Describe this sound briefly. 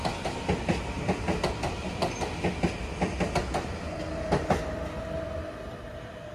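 LIRR M9 electric multiple-unit train pulling away and accelerating. Its traction motors give a whine of several tones rising in pitch as it gathers speed.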